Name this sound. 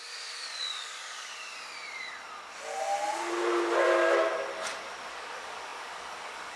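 steam whistle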